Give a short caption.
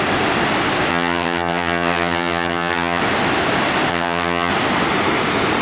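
River water rushing over low rock ledges and small cascades, a loud, steady, even rush.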